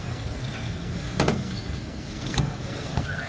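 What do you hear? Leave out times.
Steady rumble of street traffic with background voices, broken by a few short knocks.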